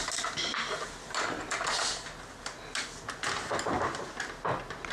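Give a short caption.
Plastic toys being handled: scattered irregular clicks and clatters of hard plastic against plastic and the floor.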